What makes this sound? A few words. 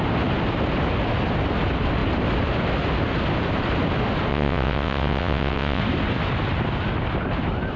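police siren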